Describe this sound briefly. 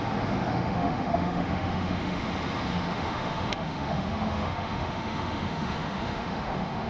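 Distant low drone: a steady rumble with faint low humming tones that swell and fade, which the recorder hears as mysterious horn sounds.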